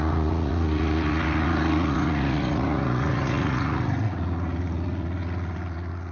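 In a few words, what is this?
speedboat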